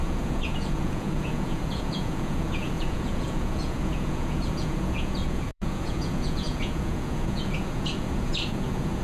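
Young chickens peeping: many short, high chirps, scattered irregularly, over a steady low background noise. The sound cuts out completely for an instant about five and a half seconds in.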